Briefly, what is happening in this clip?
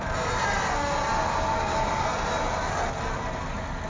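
Diesel engines of a Hyundai excavator and a stationary UD Nissan V8 dump truck running steadily.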